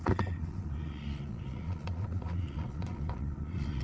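A single sharp click just after the start, then a few faint light ticks over a steady low hum: small handling noises while a truck's door check is being taken off.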